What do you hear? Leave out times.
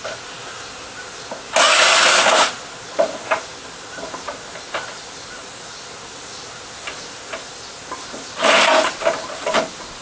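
Scattered small clicks and clatter of tools and parts as a CRT television is taken apart by hand.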